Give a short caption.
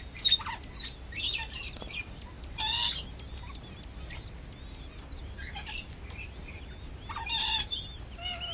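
King quail chirping: short high peeps and chirps, some rising and falling, scattered irregularly over a faint low steady hum.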